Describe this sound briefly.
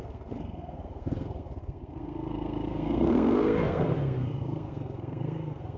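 Honda RTL trials bike's four-stroke single-cylinder engine pulling at low revs.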